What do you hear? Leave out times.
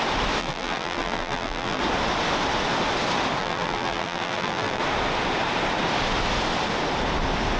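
Ocean surf: waves breaking offshore and washing up a sandy beach, a steady wash of noise that gently swells and eases. A few brief low bumps of wind hit the microphone.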